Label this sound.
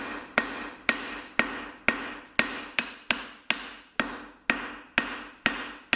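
hammer and anvil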